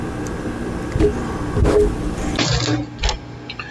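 A few light clicks and knocks, four or so spread across a few seconds, as the foam and the sliding fence of a hot wire foam cutting table are handled and adjusted.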